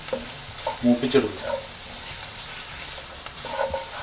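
Chilli powder and turmeric sizzling in hot coconut oil in a clay pot while a wooden spoon stirs and scrapes them round: the spice masala being roasted for a fish curry.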